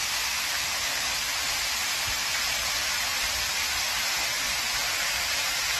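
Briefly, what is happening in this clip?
A faint, steady hiss with little bass and no change in level.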